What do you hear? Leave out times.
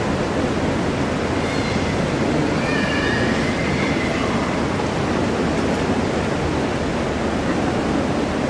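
Steady, even hiss of background noise.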